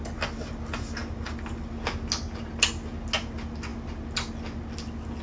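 Eating sounds: a person chewing with wet mouth clicks and smacks, irregular and roughly one or two a second, the sharpest a little past the middle.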